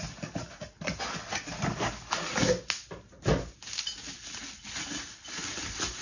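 Packaging being handled: a cardboard mug box opened and a ceramic tiki mug in plastic bubble wrap pulled out and turned in the hands, with irregular rustling and crackles of the wrap throughout.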